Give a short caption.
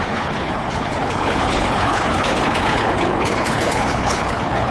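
A car driving past on a cobblestone street: engine hum and tyre rumble on the cobbles.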